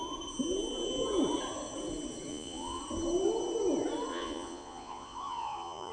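Male orangutan's long call: a series of deep, drawn-out calls, each rising and then falling in pitch, coming every second or two and fading toward the end.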